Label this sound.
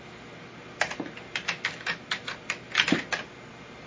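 keyboard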